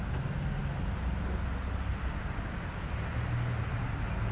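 Low, steady rumble of a car close by, with deep held bass notes from its stereo shifting pitch a couple of times, over street traffic noise.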